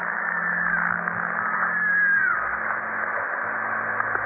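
Steady, radio-like static hiss with a low hum under it. Two faint whistling tones slide downward through it, about a second in and again around two seconds.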